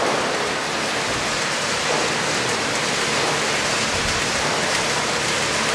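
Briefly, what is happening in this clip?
Flexicon flexible screw conveyor and live-bottom hopper auger running and moving granular product: a steady rushing hiss with a faint hum.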